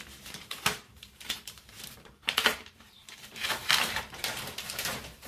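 Sublimation transfer paper being peeled back off a freshly heat-pressed infant bodysuit and pushed aside, rustling and crinkling in irregular bursts.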